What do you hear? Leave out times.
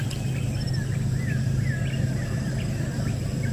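Riverside ambience: a steady low hum under repeated short chirping calls from the bank.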